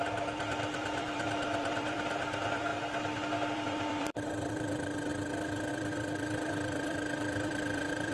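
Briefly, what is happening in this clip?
Harrison lathe running with the chuck spinning, a steady machine whine of several fixed tones, as a boring bar cuts the inside faces of the silicon-bronze-brazed chuck jaws to true them.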